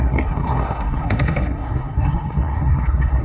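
Rattling and a steady low rumble of a ride in a moving vehicle on a rough road, with a few sharp clicks.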